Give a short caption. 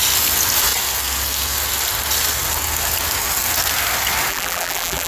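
Tomahawk steak sizzling on a hot gas grill over open flames, a steady hiss with scattered pops and crackles.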